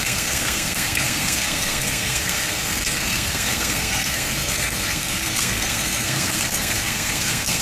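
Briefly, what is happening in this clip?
Steady rain, with scattered sharper drop ticks throughout.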